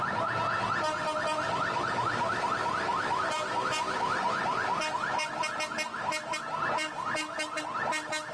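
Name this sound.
siren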